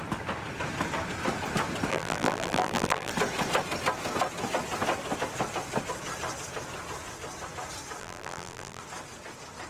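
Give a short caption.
BR Standard Class 2MT steam locomotive and brake van passing, wheels clicking quickly over the rail joints with a hiss of steam.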